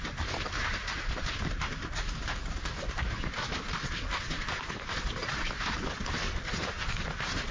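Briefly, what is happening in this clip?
Mountain bike travelling along a sandy dune track: a steady stream of irregular clicks and rattles from the bike over a low rumble.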